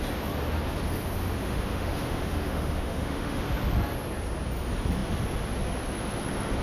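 Loud, steady street traffic noise, a continuous rumble of passing vehicles.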